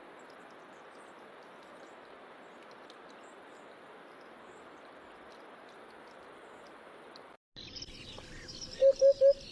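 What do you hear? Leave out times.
A steady faint hiss that cuts off suddenly.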